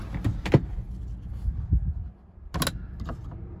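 Handling clatter in a van cab: a few sharp clicks and knocks, then a louder cluster of clicks a little under three seconds in as the metal probe of an automotive test light is pushed into the 12 V accessory socket.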